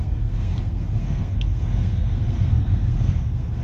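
Tram running along its tracks: a steady low rumble of wheels and running gear, with two short high squeaks in the first two seconds.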